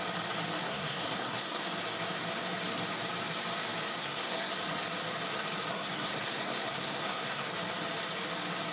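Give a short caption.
Lionel 1065 toy train locomotive's electric motor and gears running steadily at constant speed, an even mechanical whir. The armature and brush plates have just been cleaned with spray cleaner, and the motor is being left to run so it picks up speed.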